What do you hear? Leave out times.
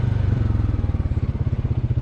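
ATV engine running steadily under way, a constant low drone with no pauses, while the machine is ridden over a rough, rocky trail.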